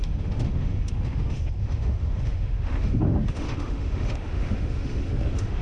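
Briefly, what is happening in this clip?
Downhill mountain bike riding a dirt and rock trail: wind buffeting the helmet-mounted microphone, with the bike's tyres, chain and frame rattling and clicking over the rough ground.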